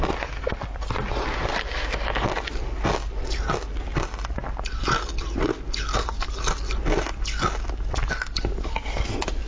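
Close-miked eating of shaved ice: a steady run of crisp crunches and bites several times a second as the frozen ice is chewed, with a metal spoon scraping and clinking in a plastic tub.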